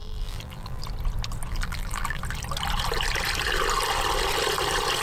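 Muddy standing water gurgling and pouring down through a hole punched into a buried plastic field drainage tile, the flooded pit draining fast. It grows louder about two and a half seconds in.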